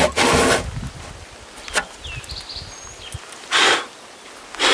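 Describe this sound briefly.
Handsaw cutting a shallow kerf across a squared timber beam, down to about half an inch deep.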